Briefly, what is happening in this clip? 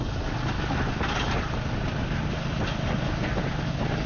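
Tuk-tuk under way on a rough dirt road: the towing motorbike's engine runs with a steady low hum while the passenger carriage rattles and knocks over the bumps.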